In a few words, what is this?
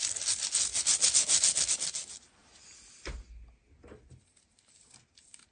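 scrubbing brush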